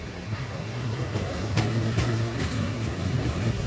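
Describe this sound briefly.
Freight train of bogie tank wagons rolling past close by.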